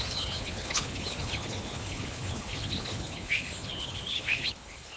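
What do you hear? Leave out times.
Small birds chirping and calling over a steady outdoor hiss.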